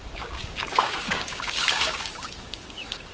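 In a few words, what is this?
water splashing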